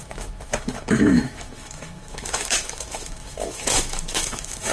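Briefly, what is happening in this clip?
Sealed Bowman Chrome trading-card boxes being opened by hand: cellophane shrink wrap torn and crinkled, with scattered clicks and rustles of the cardboard being handled.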